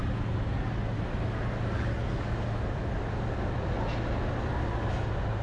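Street traffic noise: a steady low engine hum under an even haze of road noise.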